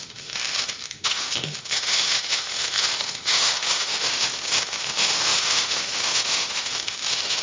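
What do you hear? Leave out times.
Plastic packaging crinkling and rustling: a plastic mailing pouch being handled and opened and its plastic-wrapped contents pulled out, with a few brief pauses.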